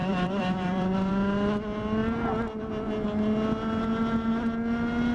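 Rotax two-stroke kart engine at full throttle, heard from onboard the kart, its steady high note climbing slowly in pitch as the kart gathers speed, with a brief wobble about halfway.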